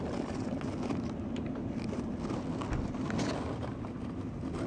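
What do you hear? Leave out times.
Snow crunching and crackling right against the microphone, with a handful of sharper, irregularly spaced clicks.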